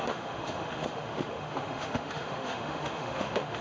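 Padded boffer swords striking each other in a sparring exchange: a run of sharp knocks, about three a second, over a steady background hiss.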